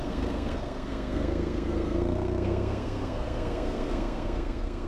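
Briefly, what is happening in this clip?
Aprilia Tuareg 660's parallel-twin engine running under load on a rough dirt trail, its revs rising and falling with the throttle.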